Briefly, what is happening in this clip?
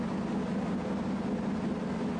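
Steady low drone of a ferry's engines heard on deck, a constant hum with a rushing noise over it.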